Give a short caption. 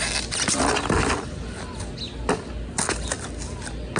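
Skateboard popped and flipped on grass in kickflip attempts: a string of knocks and thuds as the tail pops and the board lands.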